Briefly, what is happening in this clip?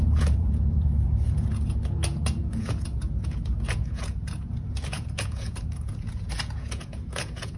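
Cash-budget envelopes and binder pages being handled and moved: irregular light clicks and rustles of paper and plastic, over a low steady hum.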